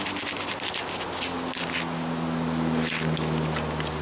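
Bushcraft knife cutting into and prying bark from a fallen birch log: scattered scrapes and crackling snaps of the bark splitting, the sharpest about three seconds in.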